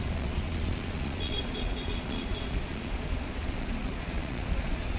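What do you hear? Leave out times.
Heavy rain falling steadily, a dense even hiss.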